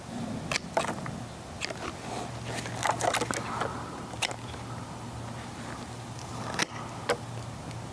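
Hand pruning shears working on climbing rose canes: a scattering of short, sharp clicks and snips, the loudest one near the end.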